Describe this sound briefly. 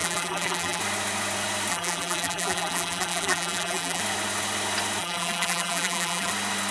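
Milling attachment's electric motor running steadily, driving an end mill through a 6 mm keyway slot in a bright mild steel shaft, with a thin high whine throughout.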